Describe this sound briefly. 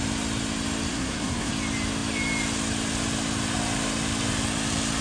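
Garden hose spray nozzle hissing steadily as water is sprayed out, over a constant low machine hum.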